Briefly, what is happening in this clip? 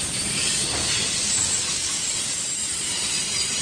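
Loaded autorack freight cars of a CSX train rolling steadily past, wheels running on the rail, with thin high-pitched wheel squeal coming and going over the top.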